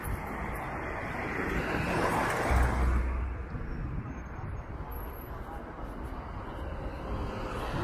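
Outdoor street ambience: a steady rush of traffic with faint voices, swelling about two seconds in as a vehicle passes, with a brief low thump at its peak.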